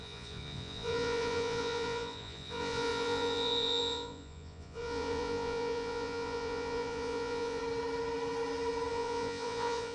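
EMD diesel locomotive's air horn, heard from inside the cab: a series of loud blasts at two steady pitches. It starts with a short blast and, after a pause of about a second, two blasts with a brief break between them. A long blast of about five seconds follows, and another begins near the end. Under the horn runs the steady low rumble of the moving locomotive.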